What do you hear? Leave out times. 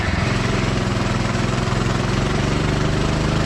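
Kart engine running hard around a lap. The revs climb repeatedly and drop off between climbs, as the kart accelerates out of corners and slows for the next one.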